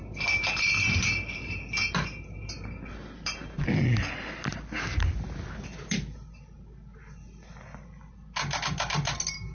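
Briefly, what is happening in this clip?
Ceiling fans running with a faint steady hum, broken by several bursts of rapid clicking and rattling.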